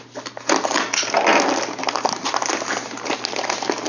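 Clear plastic sleeve around a rolled canvas crinkling as it is handled and opened, with irregular crackles.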